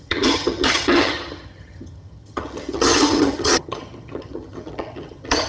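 Socket ratchet being worked on the bolts of a motorcycle's passenger foot-peg mount, clicking in several short bursts with pauses between them as the bolts are loosened for removal.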